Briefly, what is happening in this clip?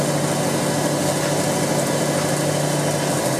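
Denford Novamill CNC milling machine cutting brass with a small end mill.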